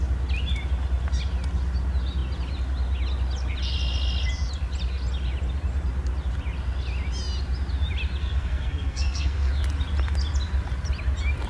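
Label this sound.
locomotive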